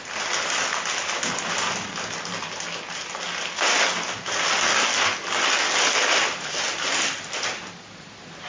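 Clear plastic bag crinkling and rustling as a cap is worked out of it, with a sudden loud crackle about three and a half seconds in as the bag is pulled apart, then heavier crinkling that stops about a second before the end.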